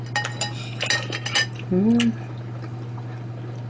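Metal chopsticks clicking and scraping against a plate several times, followed by a short hummed "mm" from the person eating.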